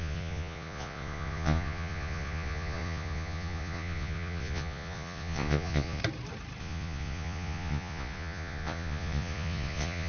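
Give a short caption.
An engine idling steadily, with a few scattered knocks and clatters.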